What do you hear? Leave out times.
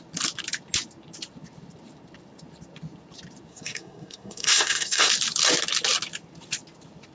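Foil trading-card pack wrappers being torn open and crinkled by hand, in four separate bursts of crackling tearing with quiet gaps between.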